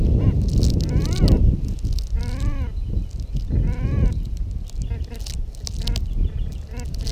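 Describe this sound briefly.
Whites MX Sport metal detector in all-metal mode at full sensitivity (10) giving a series of short rising-and-falling warbling tones as the coil is swept over the ground.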